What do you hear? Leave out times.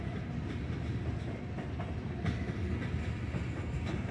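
Freight cars of a long manifest train, mostly covered hoppers, rolling past on the mainline: a steady rumble of steel wheels on rail with faint clicks over the rail joints.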